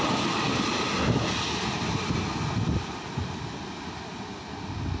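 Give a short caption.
Diesel-hauled passenger train passing close by at speed.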